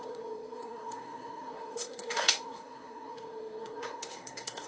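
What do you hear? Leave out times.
Scattered clicks and taps of tools and metal parts being handled while a Showa A-Kit motocross shock is taken apart.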